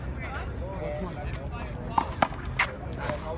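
Background voices chattering, broken a little past halfway by three quick sharp smacks, a small rubber handball striking a hard surface.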